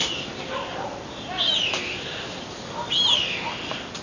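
A bird's short high chirp, repeated three times about a second and a half apart, with fainter lower chirps in between.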